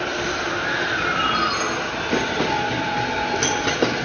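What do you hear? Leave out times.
Tozai Line electric commuter train pulling out.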